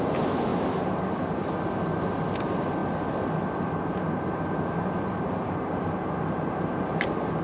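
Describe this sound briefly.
Steady engine drone and water noise inside the cabin of a vaporetto (water bus), with a thin steady whine over it. A few light clicks sound through it.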